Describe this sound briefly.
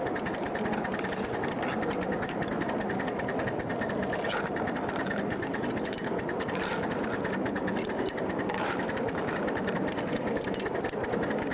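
A 1-inch scale 0-4-0 live steam switcher locomotive running along the track, a steady rapid mechanical clatter.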